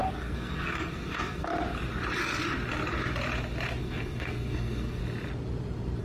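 Handling a container of super greens powder: a few sharp clicks, then a longer scraping rustle about two seconds in, and a couple more light clicks.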